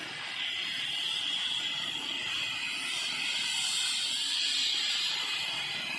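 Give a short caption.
Airbus H135 helicopter running on the ground before takeoff.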